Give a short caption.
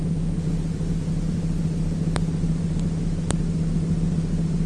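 Steady drone of a Sling 2 light aircraft's engine and propeller in cruise, heard from inside the cockpit under a constant hiss.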